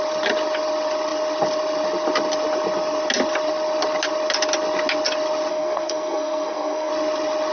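Scattered light clicks and knocks, about a dozen, the loudest about three seconds in, as pieces of wood and drawer slide tracks are handled and set inside a plywood dresser carcass. A steady high hum runs underneath.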